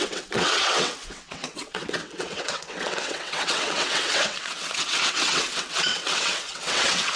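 Packaging being handled: a cardboard box opened and a part pulled out of crinkling plastic wrapping, with irregular rustling and crinkling throughout and a louder rustle about half a second in.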